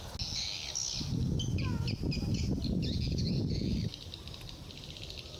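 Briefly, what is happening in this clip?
Birds chirping and calling, with quick chirps and short falling whistles, over a soft insect hum.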